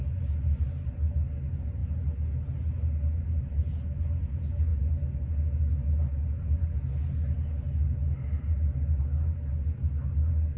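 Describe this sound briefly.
Steady low rumble with a faint steady hum over it, unbroken throughout, with a few faint soft ticks.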